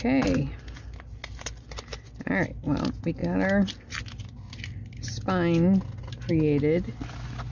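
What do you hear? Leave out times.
Brown paper strip being handled and pressed onto a book cover's spine, with crackling and tearing of paper and small scissors snipping off the excess, as a string of sharp clicks and rustles.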